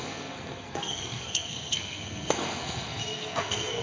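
Badminton rally: about five sharp pops of rackets striking the shuttlecock, spaced roughly half a second to a second apart, with high squeaks of shoes on the court mat.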